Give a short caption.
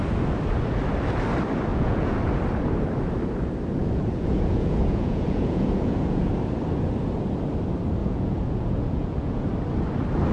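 Ocean surf breaking and washing up a sandy beach.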